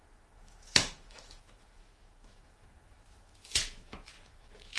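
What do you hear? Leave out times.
Plywood pieces handled and set down on a table: about half a dozen separate wooden knocks and clacks, with a short sliding rustle a little before the last knock.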